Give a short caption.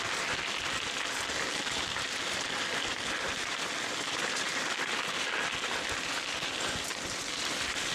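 Bicycle tyres rolling steadily over a gravel trail: a continuous gritty hiss that swells now and then.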